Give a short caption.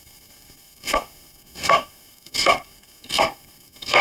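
Kitchen knife cutting through raw rutabaga and striking a wooden cutting board, six separate cuts. After the first, there is a pause.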